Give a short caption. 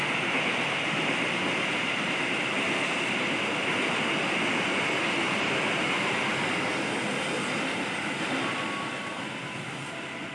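Locomotive-hauled long-distance passenger train passing through the station at speed.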